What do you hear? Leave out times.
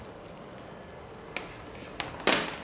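Handling noise from a coiled ethernet patch cable.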